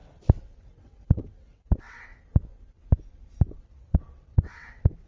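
A series of short, sharp knocks, about two a second and roughly ten in all, with a faint brief hiss twice among them.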